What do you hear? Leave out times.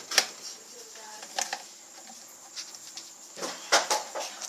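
A few sharp knocks and clatters.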